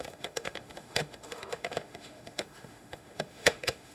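Irregular small clicks and taps from hands handling a Nikon DSLR with an old manual lens mounted, fingers working the metal lens barrel. The two loudest clicks come about a second in and near the end.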